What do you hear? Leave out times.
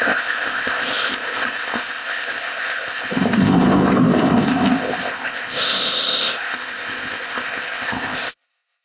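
Underwater sound of a scuba diver breathing through a regulator: a few hissing breaths and a burst of exhaled bubbles, over a steady underwater hiss with scattered sharp clicks.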